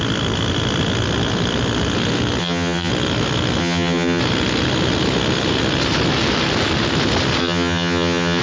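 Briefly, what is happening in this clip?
Motorcycle riding at speed.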